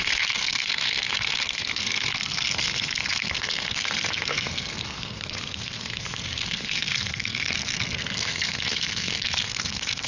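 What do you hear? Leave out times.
Pork belly strips sizzling and spitting in a stainless steel mess tin on campfire coals, mixed with the crackle of the wood fire.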